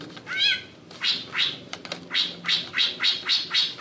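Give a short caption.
Greater green leafbird (cucak ijo) calling 'ngekek'.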